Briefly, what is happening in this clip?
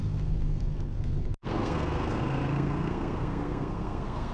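Steady engine and road noise of a moving bus.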